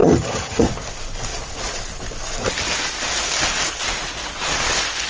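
Plastic packaging crinkling and rustling as polyurethane sealant tubes are unwrapped and handled, with two short murmurs in the first second.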